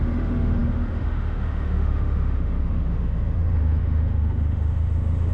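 BMW F800GS parallel-twin engine with its original stock exhaust, running steadily as the bike rides along. The low drone grows stronger about halfway through.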